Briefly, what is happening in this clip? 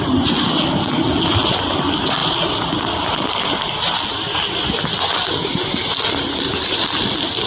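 A steady high-pitched chorus of insects, with the irregular footsteps of someone walking along a path.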